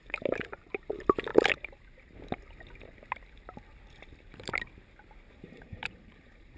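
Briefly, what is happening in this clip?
Pool water heard from below the surface.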